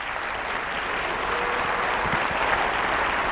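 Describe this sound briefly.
Audience applauding steadily.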